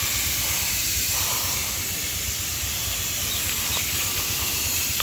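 Steady hiss of outdoor background noise with a low rumble underneath.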